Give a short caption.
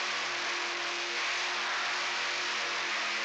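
Monster truck's supercharged V8 engine running hard at steady high revs while the truck spins donuts on the arena dirt.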